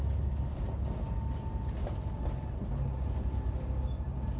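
Volvo bus engine and drivetrain running while the bus is under way, heard from inside the passenger saloon: a heavy low rumble with a thin steady whine above it.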